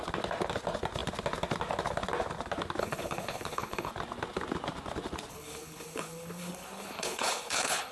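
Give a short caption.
Lidded plastic food box shaken hard with wool balls and a little warm soapy water inside, a rapid rattling clatter as the wool is soaked for wet felting.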